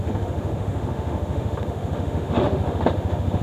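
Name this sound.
motorcycle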